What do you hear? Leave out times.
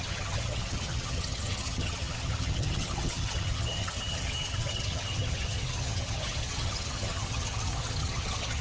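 Water trickling steadily.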